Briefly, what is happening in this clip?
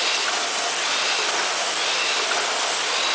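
Automatic flute laminator running at full production.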